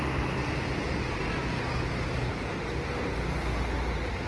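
Diesel engine of a large coach bus running as it pulls away across the terminal yard, a steady low drone over a wash of background noise.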